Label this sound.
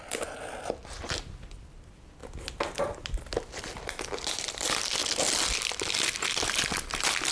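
plastic bag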